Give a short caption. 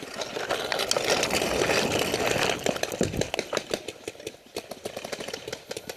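Footsteps and rustling as a paintball player runs through tall dry grass, with many sharp clicks and pops throughout.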